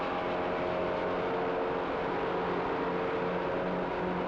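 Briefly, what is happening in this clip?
Fell diesel locomotive's engines running, heard from the cab.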